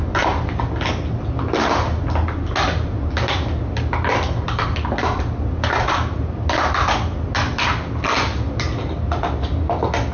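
Close-up eating and drinking noises: irregular crunching and sharp clicks, with a small plastic bottle being uncapped, drunk from and handled.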